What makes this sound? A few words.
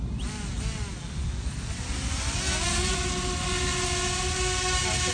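drone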